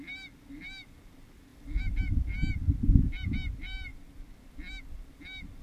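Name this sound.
goose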